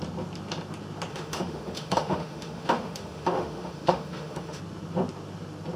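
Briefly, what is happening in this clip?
Lock pick and tension wrench scraping and clicking in a door's cylinder lock: faint, irregular small metallic clicks as the pins are worked.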